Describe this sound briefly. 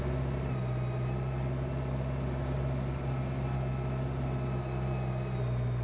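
A Kubota-built MZ655 tractor's diesel engine runs steadily under load, pulling a six-tine stubble cultivator through field soil.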